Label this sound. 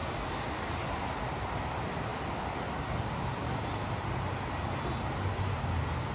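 traffic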